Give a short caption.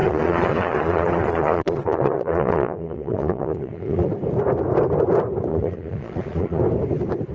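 Wind buffeting the camera microphone.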